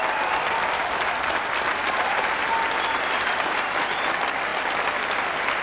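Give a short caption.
Audience applauding at length.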